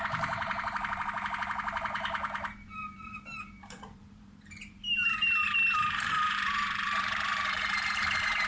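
Domestic canary singing: fast, rolling trills and repeated chirps, breaking off for about two seconds a third of the way in, then starting again with a bright, high trill.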